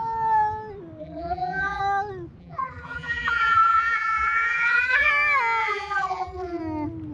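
Two cats yowling at each other in a standoff before a fight: long, wavering, drawn-out calls, the two voices overlapping in the longest one, which slides down in pitch near the end.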